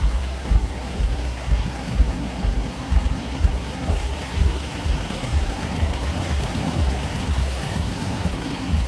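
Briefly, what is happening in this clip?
Air-cooled flat-four engine of a split-window Volkswagen bus running at low speed as the bus rolls slowly past at close range, with a low, uneven beat.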